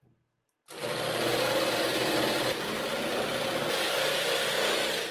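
Electric jigsaw starting up about half a second in and cutting through a wooden board with a steady buzz, then winding down and stopping near the end.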